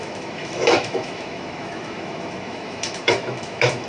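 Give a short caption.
Non-stick frying pan knocking and clattering against a gas stove's burner grate as it is moved.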